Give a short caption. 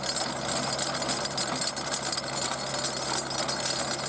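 Micro Drill auger rig drilling into bedrock shale: the rig's engine runs steadily under load while the turning auger grinds and rattles in the hole.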